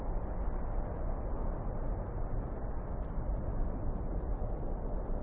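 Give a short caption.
Boeing 747's four jet engines at takeoff thrust: a steady, deep rumble with no clear tone.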